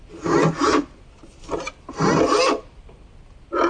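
Three short rasping, rubbing bursts as a plastic filament spool is turned by hand in its slot in a Bambu Lab AMS to feed the filament in. A louder, steadier sound starts just before the end.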